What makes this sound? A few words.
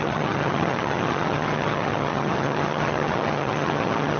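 surf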